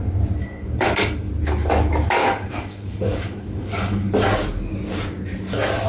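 Wooden spatula stirring and scraping a dry, crumbly mixture of roasted rava, ragi flour and vegetables around a non-stick kadai, being dry-roasted. The strokes are irregular, the sharpest about one second and two and a half seconds in, then softer ones.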